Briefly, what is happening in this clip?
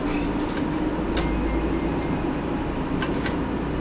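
Hino PDG-KV234N2 city bus heard from inside the cabin: a steady engine and road noise rumble. A few sharp clicks or rattles come through.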